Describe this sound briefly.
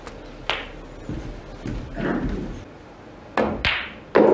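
Snooker balls clicking.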